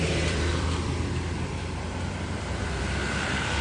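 Diesel engine of an intercity bus passing close by: a steady low engine drone with road noise, with a faint high whine coming in near the end.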